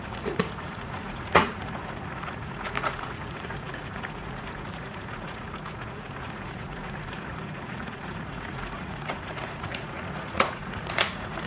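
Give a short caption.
Pinakbet of vegetables and pork sizzling in a deep pan as it is stirred, with a steady frying hiss and a spoon knocking and scraping against the pan.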